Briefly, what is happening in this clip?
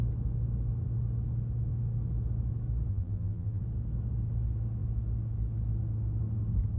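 Renault 21 driving at a steady road speed, heard from inside the cabin: a steady low engine hum under road and tyre noise.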